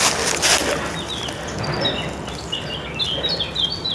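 A small bird singing a run of short, high chirps, starting about one and a half seconds in. A brief rustling noise comes at the very start.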